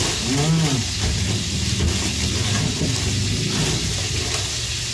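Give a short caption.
Dishes being unpacked and handled: a few sharp knocks of plates and bowls over a steady hiss.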